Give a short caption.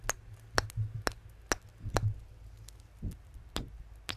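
Close-miked ASMR mouth sounds.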